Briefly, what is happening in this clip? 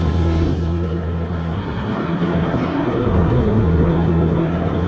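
Toro Groundsmaster 7210 zero-turn ride-on mower running steadily.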